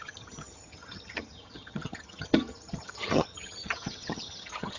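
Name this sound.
water splashing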